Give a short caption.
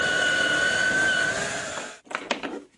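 Drill press running as a wide Forstner bit bores into a stack of laminated plywood discs.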